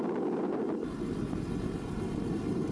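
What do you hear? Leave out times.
Rolls-Royce Trent 892 turbofans of a taxiing Boeing 777-300 running with a steady jet roar.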